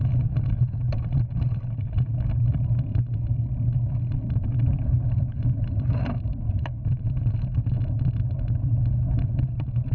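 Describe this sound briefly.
Mountain bike riding a dirt singletrack, heard through a handlebar-mounted camera: a loud, steady rumble of wind and trail vibration, broken by a few sharp knocks and rattles from bumps.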